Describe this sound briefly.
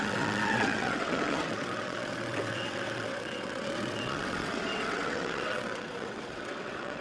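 Heavy trucks running at idle.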